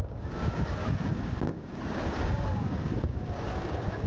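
Wind buffeting the microphone outdoors, a loud steady low rumble, with faint voices and a few faint pops.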